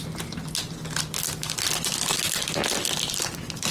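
Foil booster-pack wrapper crinkling in irregular crackles as it is handled and torn open.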